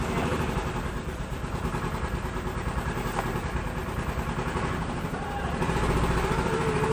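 An engine idling, a steady low pulsing throb that grows a little louder about five seconds in.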